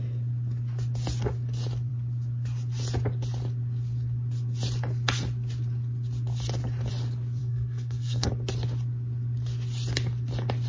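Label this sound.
flashcards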